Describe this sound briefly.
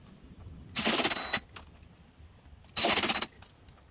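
DeWalt cordless drill-driver spinning in short bursts as it drives screws into a maple wood cabinet.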